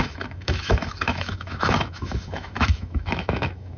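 Art cards and a paper booklet being handled: faint, scattered paper and card rustles and light taps.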